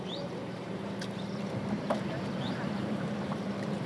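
Car engine idling steadily in stopped traffic, heard from inside the vehicle as a low hum, with a few faint short chirps in the background.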